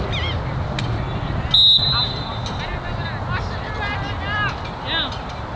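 A referee's whistle blown once, briefly, about one and a half seconds in, among high-pitched shouts from players and spectators over a steady low rumble.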